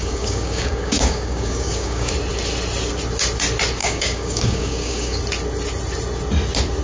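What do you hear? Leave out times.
Hands rolling soft cookie dough into balls and setting them down on the countertop.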